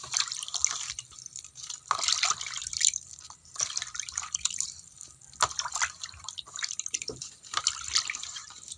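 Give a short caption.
Water splashing in a plastic basin as a hand swishes shredded cabbage around to wash it, in uneven splashes.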